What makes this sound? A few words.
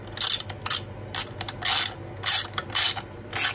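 ratchet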